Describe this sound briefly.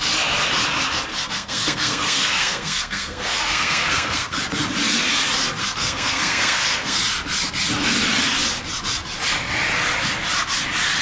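Sandpaper rubbing on the wood of cabinet doors in rapid, even back-and-forth strokes, with no break.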